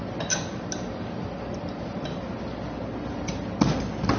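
A few sharp clicks and knocks of kitchenware being handled at a counter, over a steady background noise, with the two loudest knocks near the end.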